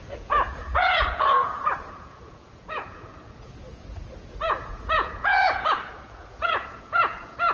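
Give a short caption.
Birds calling.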